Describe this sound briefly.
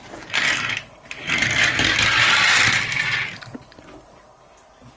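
Handling noise on a wooden table.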